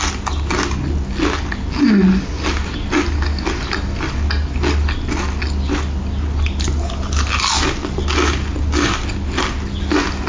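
Crunching bites into a crispy beer-battered onion ring, then chewing. A loud crunch at the start and another about three-quarters through, with small crackly crunches in between.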